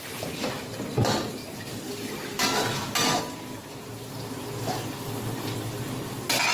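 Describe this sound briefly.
Noodles simmering in a shallow layer of water in a wok, giving a steady bubbling hiss.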